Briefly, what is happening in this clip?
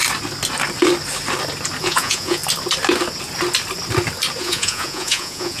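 Several people eating fried chicken and rice with their fingers: close-up chewing, lip-smacking and small mouth clicks, irregular and frequent, over a steady high-pitched background drone.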